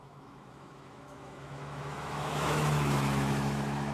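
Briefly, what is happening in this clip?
A Carver One three-wheeler with a 660cc Daihatsu engine driving past.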